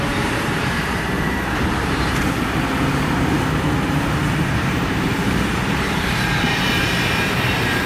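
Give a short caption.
Heavy diesel earthmoving machinery running continuously under load, its engine note shifting as it works.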